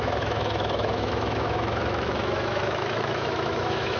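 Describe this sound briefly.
Truck-mounted Bruks 1006 ST wood chipper running on its separate 720 hp engine while chipping forest waste.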